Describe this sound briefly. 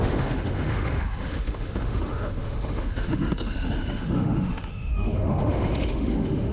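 Mountain bike riding down a dirt singletrack.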